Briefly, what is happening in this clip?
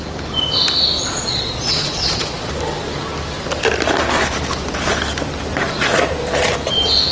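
A few knocks and clunks as the oil bottle and oil filter are handled and set down on a concrete table.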